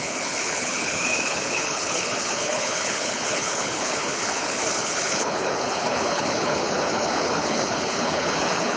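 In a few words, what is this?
hovercraft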